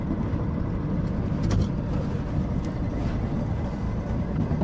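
A moving vehicle's steady rumble, with scattered knocks and rattles, the loudest about two seconds in.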